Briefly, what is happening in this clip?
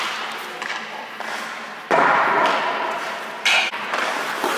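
Ice hockey skates carving and scraping across the ice, broken by several sharp cracks and thuds as pucks are shot off a stick and stopped by a goaltender's pads.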